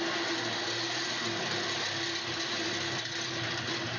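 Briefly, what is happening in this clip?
Cordless drill running steadily at full speed, a quarter-inch bit boring a pilot hole through the steel side wall of a Yoder YS640 pellet smoker.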